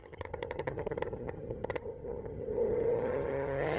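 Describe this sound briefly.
Jaguar F-Type R Coupe's supercharged 5.0-litre V8 and its exhaust.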